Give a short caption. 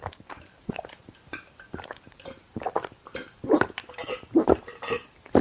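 Close-miked eating sounds.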